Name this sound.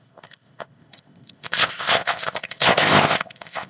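card pack wrapper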